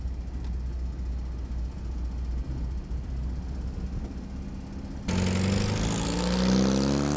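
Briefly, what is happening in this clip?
1956 Standard 8's small four-cylinder engine running as the car drives along, a steady low drone heard from inside the car.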